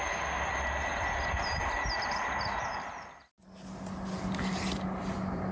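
Open-air ambience: a steady low rumble and hiss, with a few low thumps and faint bird chirps about two seconds in. About three and a half seconds in it cuts out for a moment, then comes back with a steady low hum.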